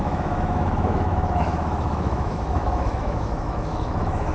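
Honda Monkey 125's air-cooled single-cylinder engine running steadily as the bike pulls away at low speed.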